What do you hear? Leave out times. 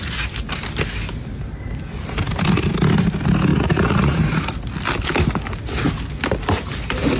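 Scissors blade slitting the packing tape along the seam of a cardboard box: scraping and tearing of tape, with sharp clicks and knocks of cardboard being handled.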